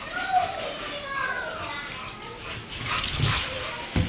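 A dog whimpering in a few short whines that rise and fall in pitch, followed near the end by louder rustling and low thumps.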